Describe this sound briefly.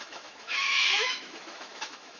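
Princess parrots calling during courtship.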